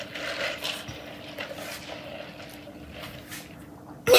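Soft scattered rustling and handling noises over a low steady hum, then near the end a child's high-pitched voice cries out loudly, its pitch sliding.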